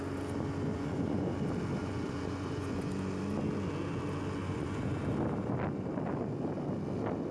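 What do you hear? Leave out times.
Motorcycle engine running at a steady road speed, with wind rushing over the microphone.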